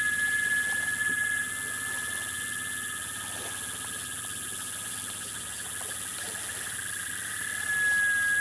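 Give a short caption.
Steady dusk chorus of calling insects and frogs: several high, continuous trills overlap.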